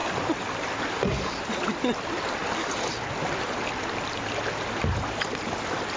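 River water rushing over rocks in a small rapid, a steady hiss heard from inside a canoe running it, with a few short low thumps.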